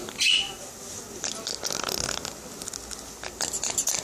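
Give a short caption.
Small parrots, a sun conure and a quaker parakeet, giving a few short soft chirps.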